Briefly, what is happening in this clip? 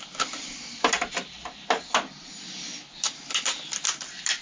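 Metal sockets and a socket extension clinking against a metal tool tray: scattered sharp clicks and light knocks.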